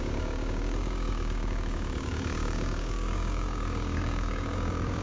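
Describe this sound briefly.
Two-stroke dirt bike engine running at low revs, unmuffled and raw.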